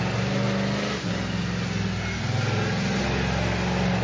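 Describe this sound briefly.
Monster truck engine running loud at high revs.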